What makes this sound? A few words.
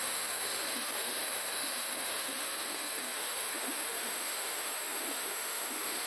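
stream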